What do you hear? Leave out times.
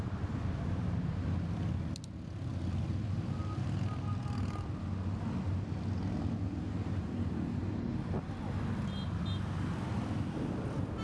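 Multi-lane highway traffic passing below.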